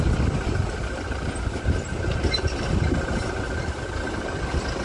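An off-road vehicle's engine idling steadily.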